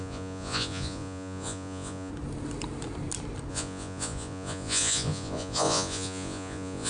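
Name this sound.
camera parts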